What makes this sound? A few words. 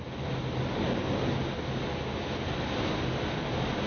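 rocket engine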